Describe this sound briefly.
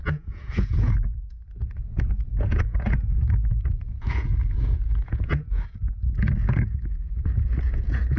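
Heavy rumbling buffeting and handling noise on a moving camera's microphone.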